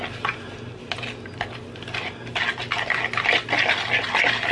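Wire whisk beating cream cheese, egg, sugar and vanilla in a bowl: quick wet scraping and tapping of the wires against the bowl, faster and louder from about halfway through.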